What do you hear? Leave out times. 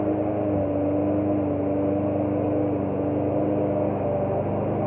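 Walk-behind gasoline lawn mower engine running steadily as it is pushed across the lawn, its pitch wavering slightly.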